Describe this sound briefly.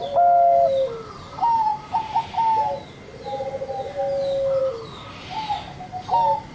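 Zebra dove (perkutut, bangkok contest line) cooing.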